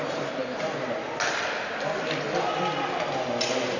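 Ice hockey arena sound during live play: the rink's steady background with faint, indistinct voices, and a single sharp click about one and a half seconds in.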